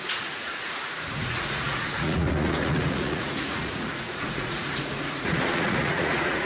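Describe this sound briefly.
Steady rain with thunder.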